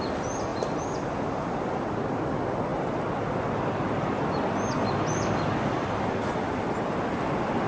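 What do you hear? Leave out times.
Steady outdoor rushing noise throughout.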